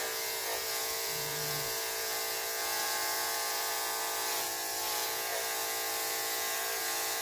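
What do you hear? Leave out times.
Corded electric dog grooming clippers running with a steady, even buzz as they trim the fur on a small dog's leg.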